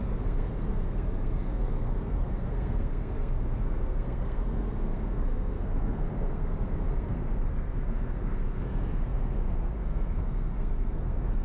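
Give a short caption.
Steady engine and road noise of a tractor-trailer at highway speed, heard inside the cab.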